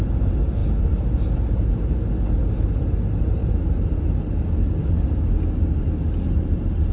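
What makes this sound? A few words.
vehicle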